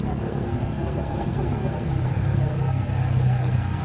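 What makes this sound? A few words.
engine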